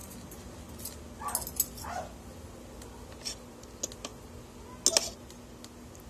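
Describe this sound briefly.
Metal spoon and fork clinking and scraping against a plate and bowl during a meal.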